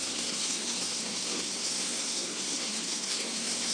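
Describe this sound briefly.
Chopped onion, carrot, beans and cabbage sizzling steadily in hot oil in a kadai on high flame: an even hiss with faint crackles.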